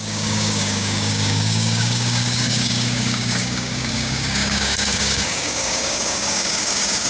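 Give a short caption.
Road traffic on a highway.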